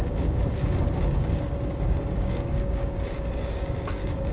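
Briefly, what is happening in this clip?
Road noise from a vehicle driving through city traffic: a steady low rumble with an engine note that rises and falls, and a few sharp clicks.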